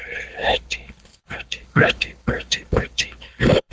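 Soft whispering close to the microphone, broken by a run of short, sharp clicks in the second half.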